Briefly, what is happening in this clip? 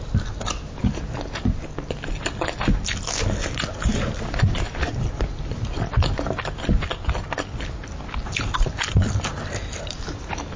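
Close-miked eating: chewing and biting into fried chicken and rice, with sharp, irregular crunching clicks and mouth sounds.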